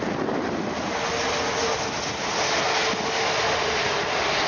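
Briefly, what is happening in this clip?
Jet engine noise from an Airbus A380 on the runway just after landing.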